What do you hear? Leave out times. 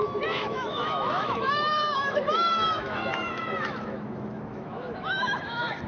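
Lacrosse players and coaches shouting across the field, many overlapping high-pitched calls.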